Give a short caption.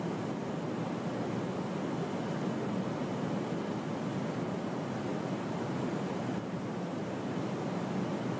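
Steady cabin noise inside a KC-10 tanker in flight: even rushing airflow and engine noise with no distinct tones, unchanging throughout.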